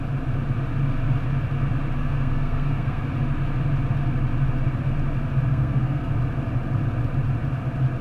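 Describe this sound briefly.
Car driving at steady motorway speed, heard from inside the cabin: a steady low hum of engine and tyre road noise.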